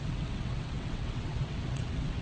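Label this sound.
noise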